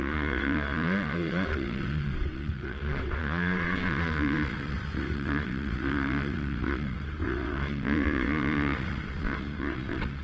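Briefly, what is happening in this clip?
Racing motorcycle engine at full race pace, its pitch climbing and dropping over and over as it is revved out through the gears and shut off into corners.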